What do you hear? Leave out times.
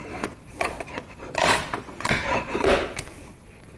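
A router table fence and a wooden board being slid and set by hand, with the router not running: a string of light clicks, knocks and short scrapes of wood on the table top and fence.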